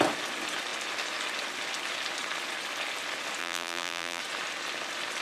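Cubed red potatoes frying in butter in a cast iron skillet: a steady sizzle with fine crackling, browning the potatoes. A single short knock sounds as the sizzle begins.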